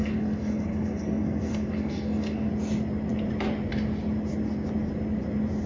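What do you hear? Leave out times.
Pen writing on paper in faint short scratchy strokes, over a steady low hum.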